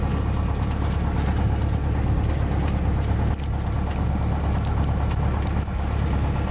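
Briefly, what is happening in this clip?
Cessna 172S's four-cylinder Lycoming piston engine and propeller running steadily at low power while the plane taxis, heard from inside the cabin.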